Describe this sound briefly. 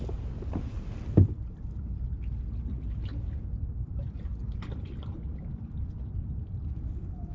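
Kayak at rest on the water: a low, steady rumble of wind on the microphone with water sloshing faintly against the plastic hull.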